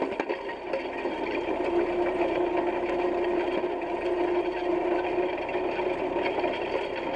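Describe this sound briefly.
Side-delivery hay rake working through hay: a steady, loud rattle and clatter of its reel, tine bars and metal frame.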